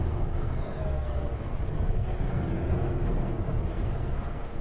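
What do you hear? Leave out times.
Kenworth W900L semi truck's diesel engine running under way with road noise, a steady low rumble heard from inside the cab.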